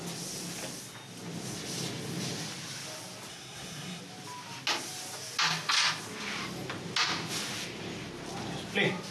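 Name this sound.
carrom board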